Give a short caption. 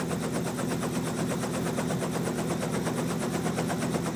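Robinson R44 Raven helicopter running on the ground with its two-blade main rotor turning.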